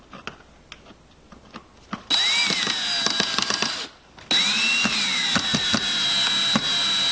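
Cordless drill with a screwdriver bit driving a screw into the flip-out mounting ear of a blue plastic old-work electrical box. A few light handling clicks come first. The drill then runs in two spells: one starts a little over two seconds in and stops around four seconds, and a longer one follows. Its pitch rises at each start and then slowly falls.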